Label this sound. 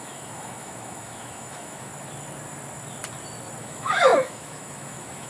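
horse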